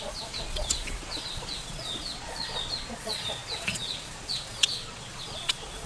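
Chicks peeping in a fast run of short, high, falling notes that stop about four and a half seconds in, with a few sharp clicks of crab shell and a spoon against a glass bowl.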